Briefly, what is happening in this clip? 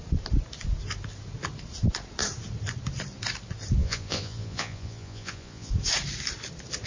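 Soft foam clay being pulled and torn from a plastic compartment tray and squeezed by hand, giving crackling and tearing sounds.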